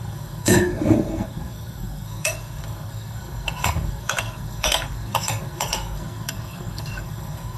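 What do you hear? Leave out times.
A kitchen utensil clinking and scraping against glass mixing bowls as a thick white mixture is scraped from one bowl into another.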